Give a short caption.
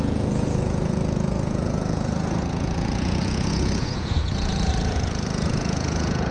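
Go-kart's small engine running hard under load, recorded onboard the kart.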